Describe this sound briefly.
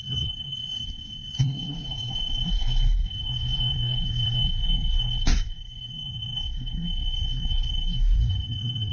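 Grain truck's diesel engine running, heard from inside the cab as a steady low rumble.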